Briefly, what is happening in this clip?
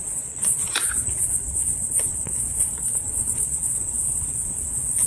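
Steady high-pitched chorus of insects.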